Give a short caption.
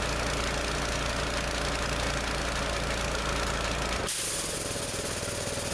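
Petrol-engine air compressor running.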